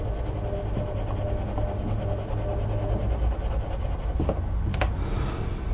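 Prismacolor coloured pencil shading on paper: a faint, steady scratching of the pencil tip over the page. A couple of light clicks come about two-thirds in.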